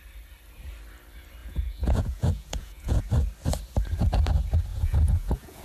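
Handling noise of a camera being moved and repositioned: a low rumble with an irregular run of knocks and bumps on the microphone from about two seconds in, stopping shortly before the end.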